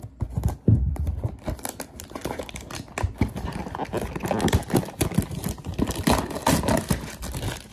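Clear plastic shrink wrap being torn and pulled off a cardboard trading-card box: a dense run of irregular crackles with a brief pause near the end.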